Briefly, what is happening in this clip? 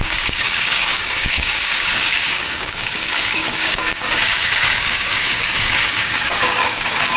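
Chopped pumpkin stems, banana-stem pith and potato sizzling steadily in hot oil in a steel kadai. A metal spatula scrapes and knocks against the pan now and then as the vegetables are stirred.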